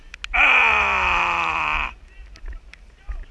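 A long, loud yell from a person, lasting about a second and a half and falling in pitch as it goes.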